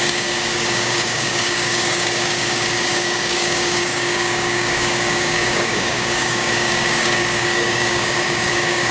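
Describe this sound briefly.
CNC cylindrical grinder running steadily while straight-grinding a metal shaft between centres: a constant machine hum with a steady whine from the spinning grinding wheel and motors.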